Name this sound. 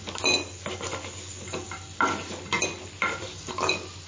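spatula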